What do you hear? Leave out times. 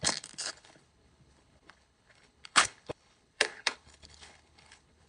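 Slime being handled and tipped out of plastic containers into a glass bowl: irregular crackly tearing and crinkling as the fluffy slime pulls apart, with sharp clicks and knocks from the containers.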